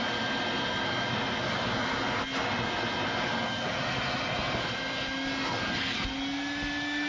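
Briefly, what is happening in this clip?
Vacuum cleaner running with a steady motor whine as its hose nozzle sucks along car floor carpet. The whine dips and shifts briefly a few times, with a few short rough bursts.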